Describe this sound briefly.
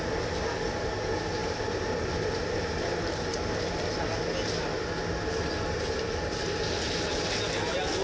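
A steady engine drone with low hum tones, running evenly throughout, with people talking in the background.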